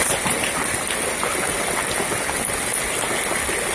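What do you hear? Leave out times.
Heavy rain falling onto a flooded street, a steady hiss of rain on standing water.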